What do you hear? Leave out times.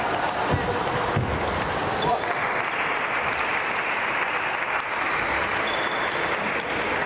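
Table tennis balls clicking off tables and bats, over a steady murmur of voices in a sports hall.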